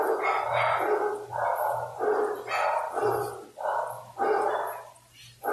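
A dog barking repeatedly in the background, about two barks a second, with a short pause near the end.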